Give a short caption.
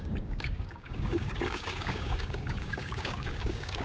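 Seawater sloshing and pouring in and around a plastic bucket as a load of cockles is dipped and rinsed in shallow water, with sharp clicks of the shells knocking together.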